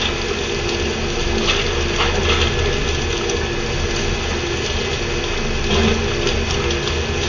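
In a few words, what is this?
boat machinery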